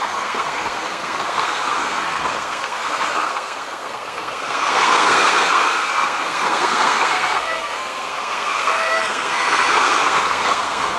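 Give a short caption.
Sea waves washing in.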